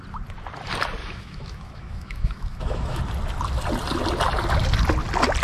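Water splashing and gurgling as a hooked bass fights at the surface beside a paddleboard, getting busier and louder in the second half. A low wind rumble on the microphone runs underneath.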